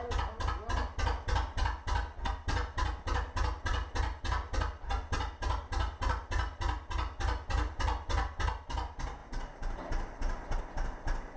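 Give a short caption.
Palmer 12 hp two-cylinder marine engine running steadily at a slow idle.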